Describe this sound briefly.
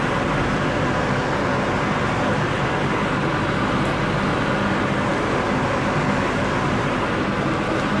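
Hot oil sizzling steadily as fresh murukku dough spirals deep-fry in an aluminium pan.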